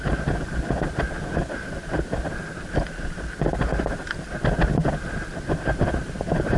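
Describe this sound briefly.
Mountain bike clattering over a bumpy dirt forest trail, picked up by a head-mounted camera: a continuous jumble of small knocks and rattles with a low rumble, wind on the microphone and a steady high whine.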